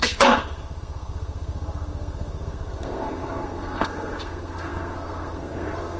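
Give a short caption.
An 80 lb Armex Tomcat 2 pistol crossbow shot into chipboard: a faint snap.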